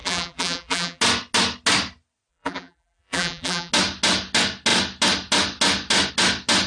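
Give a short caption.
Rapid hammer taps with a plastic-tipped tap-down tool on the steel front wing of a Lada Granta, knocking down a crease at the wheel arch in paintless dent repair. Each tap is sharp with a short metallic ring from the panel.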